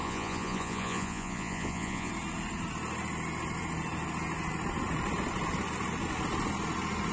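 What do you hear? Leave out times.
Sonalika 50 RX Sikander tractor's diesel engine running steadily under load as it pulls a rotavator through wet paddy mud.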